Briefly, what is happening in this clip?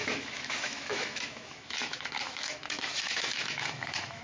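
Plastic wrapping crinkling and a cardboard box rustling, with knocks of hard plastic parts, as an electric air blower and its nozzle and cord are unpacked by hand. The handling noise is irregular.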